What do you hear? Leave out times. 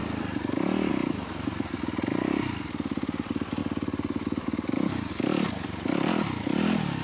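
2017 Yamaha YZ250FX's four-stroke single-cylinder dirt bike engine revving up and down over and over while being ridden, its pitch rising and falling with each opening and closing of the throttle.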